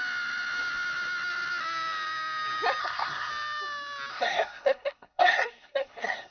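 A long high wail with overtones, held for about four and a half seconds and slowly falling in pitch, then a run of short squeaky high-pitched voice sounds like snickering.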